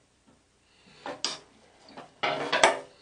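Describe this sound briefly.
An adjustable wrench clinking and clanking against the metal head of a frost-free yard hydrant as it is fitted and turned on the nut.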